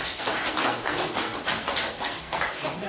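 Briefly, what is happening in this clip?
Audience applauding, a dense patter of many hands clapping at an even level.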